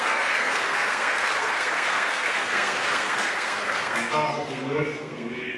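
Audience applause, steady and dense, dying away about three and a half seconds in as a man's voice begins speaking over a microphone.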